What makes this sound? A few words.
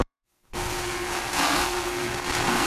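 motorcycle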